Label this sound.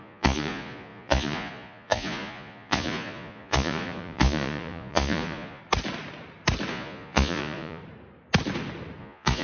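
rifle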